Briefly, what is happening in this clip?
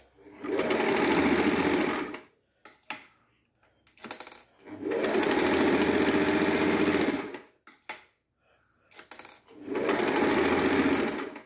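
Singer 315 electric sewing machine stitching fabric in short runs.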